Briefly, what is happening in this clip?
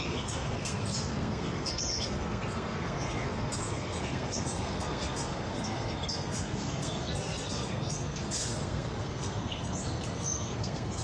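Small songbirds chirping and twittering, many short high calls scattered throughout, over a steady low background rumble.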